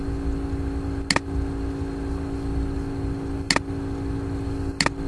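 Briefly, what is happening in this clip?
Computer mouse clicking.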